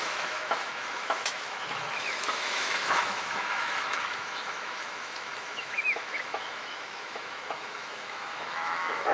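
Cape buffalo wading across a river: a steady wash of water noise with splashes, scattered clicks and a few short bird chirps, and a buffalo's low call near the end before the sound fades out.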